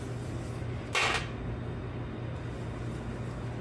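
One short clatter of kitchenware being handled, about half a second in, over a steady low hum.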